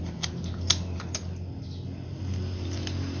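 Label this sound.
scissors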